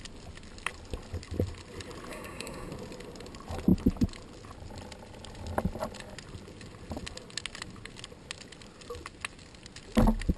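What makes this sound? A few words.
underwater ambience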